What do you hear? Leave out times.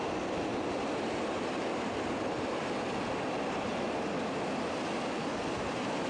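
Empty double-deck car-carrier freight wagons rolling past at speed: a steady loud rumble and rattle of wheels and empty steel frames.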